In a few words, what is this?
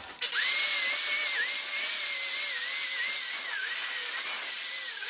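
angle grinder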